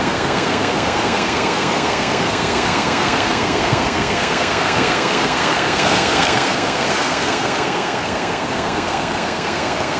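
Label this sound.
waves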